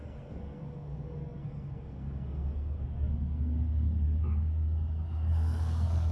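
Road traffic passing beside the sidewalk: a low vehicle rumble that grows louder from about one and a half seconds in, with a brief hiss near the end.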